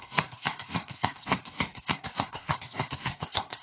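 A deck of oracle cards being shuffled by hand, the card edges clicking together in a quick, even rhythm of several strokes a second.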